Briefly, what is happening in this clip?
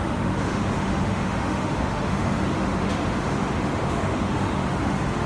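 Steady low outdoor rumble like distant traffic, with a few faint ticks.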